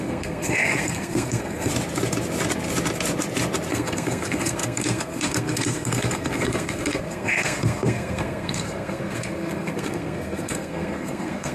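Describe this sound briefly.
Irregular clicks, taps and clatter of the metal chassis and screws of a vintage hi-fi tuner being handled and unscrewed with a screwdriver.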